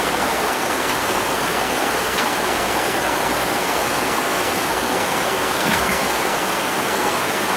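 Steady rush of flowing stream water, with a faint knock about five and a half seconds in; the sound cuts off abruptly near the end.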